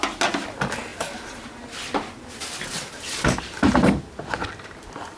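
Kitchen handling noises: scattered clicks and knocks, with two louder knocks about three and three and a half seconds in.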